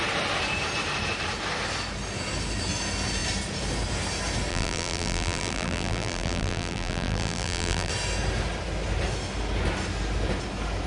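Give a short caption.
Loaded coal hopper cars rolling slowly past with their steel wheels squealing on the rail.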